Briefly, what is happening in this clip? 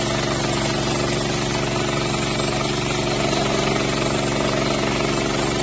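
Kohler gasoline engine of a portable bandsaw mill running steadily.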